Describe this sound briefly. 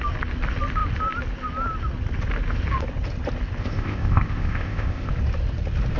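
Mountain bike riding down a trail: low wind rumble on the microphone with scattered rattling clicks from the bike.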